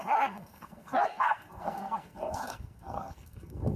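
Dogs barking and yipping in play, a string of short sharp barks with the loudest at the start.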